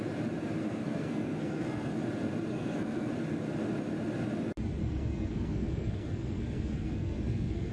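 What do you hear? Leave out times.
Steady cabin noise of a Boeing 777-300ER on approach, heard from inside the cabin: the jet's engines and the airflow making an even rumble and hiss.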